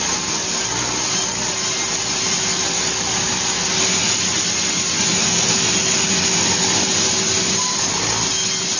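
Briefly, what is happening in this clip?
Powered sawmill saw bench running without a break while logs and planks are ripped lengthwise into boards. Its steady motor hum sits under a constant high hiss of blade and wood.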